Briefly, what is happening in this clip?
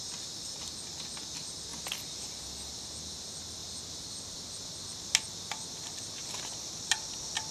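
Insects chirring steadily in a high band, with scattered clusters of sharp clicks from a ratchet torque wrench tightening the sump bolts of a Briggs & Stratton mower engine to 90 inch-pounds.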